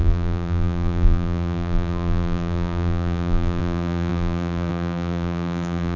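A steady low engine drone with a fluctuating low rumble underneath.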